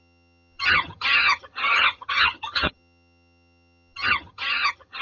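Monkey chattering calls: two quick runs of short, high-pitched calls, about five or six each. The first run comes about half a second in, the second about three and a half seconds in.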